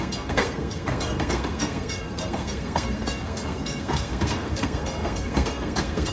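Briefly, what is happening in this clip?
Freight train of boxcars rolling past close by: a steady rumble of steel wheels on rail with clacking over the joints, and brief high squeals a few times.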